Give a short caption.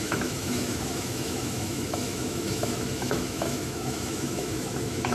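Chopped onion sizzling in hot oil in a metal pot, stirred with a wooden spoon that taps against the pot now and then.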